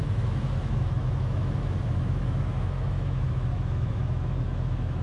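Honda CBR650R's 649 cc inline-four engine idling steadily.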